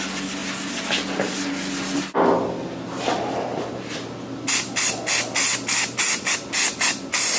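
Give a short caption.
Hand sanding of a primed body panel with a sanding block and 400-grit sandpaper: a steady scratchy rasp.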